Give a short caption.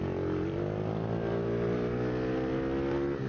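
Motard race bike's single-cylinder engine heard from on board, revving hard.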